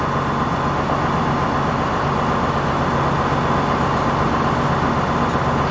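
A motor running steadily with a low, even drone that does not change.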